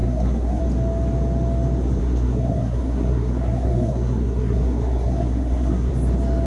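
Jet aircraft engines running in a steady drone with a steady high whine over a low rumble, heard through a television speaker.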